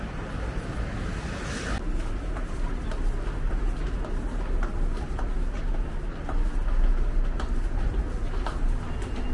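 Steady low rumble with footsteps on concrete stairs, about one faint step every second from about two and a half seconds in.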